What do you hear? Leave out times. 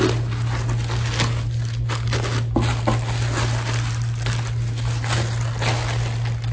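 Tissue paper rustling and crinkling in irregular handfuls as it is lifted and unfolded from inside a shoe box.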